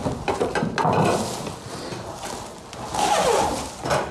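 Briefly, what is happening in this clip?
Irregular knocks, thuds and clinks of canned drinks, plastic trays and plastic-wrapped packages being handled and set down, at uneven intervals.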